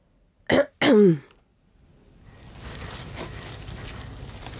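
A person coughs once sharply, then clears their throat with a short voiced grunt that falls in pitch. After a brief silence, a faint outdoor background with a few light clicks comes in.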